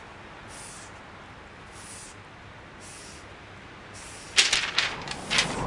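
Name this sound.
sound effects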